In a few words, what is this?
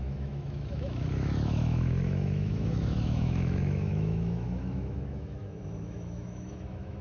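road vehicle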